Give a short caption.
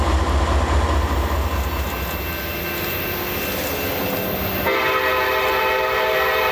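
Double-stack container train passing close by.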